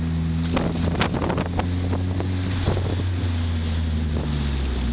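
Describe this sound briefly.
Turbocharged 2.0-litre four-cylinder of a 1998 Mitsubishi Eclipse Spyder GST, heard from inside the cabin. The engine climbs in pitch under acceleration.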